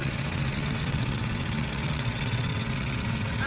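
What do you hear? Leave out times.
Several ATV engines running and revving under load as a four-wheeler stuck in deep mud is pulled by a tow strap from two other ATVs.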